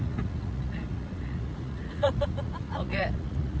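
Steady low rumble of a car's engine and tyres heard from inside the cabin while driving, with a few short words spoken about two to three seconds in.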